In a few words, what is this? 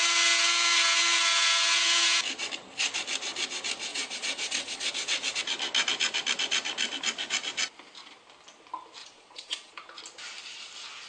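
rotary tool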